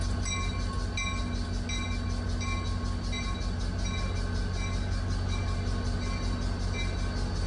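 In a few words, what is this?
train bell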